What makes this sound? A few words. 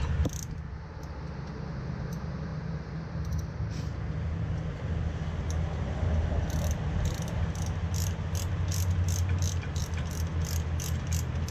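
ratchet wrench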